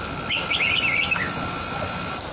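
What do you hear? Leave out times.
Red-whiskered bulbuls calling.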